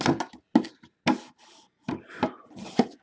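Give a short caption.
Plastic shrink wrap being torn off a cardboard trading-card box and the box being handled.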